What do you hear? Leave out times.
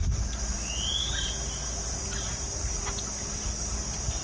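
Forest ambience.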